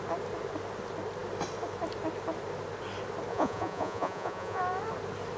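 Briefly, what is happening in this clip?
A month-old Pomeranian puppy whining and squeaking in play.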